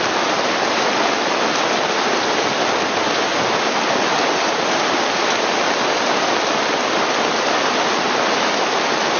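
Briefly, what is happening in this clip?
Steady rain falling in leafy trees: an even hiss with no distinct drips.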